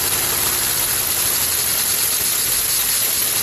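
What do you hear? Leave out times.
Three-cylinder Lego vacuum engine running at about its top speed on vacuum-cleaner suction: a loud, steady hissing rush of air over the fast patter of the plastic engine.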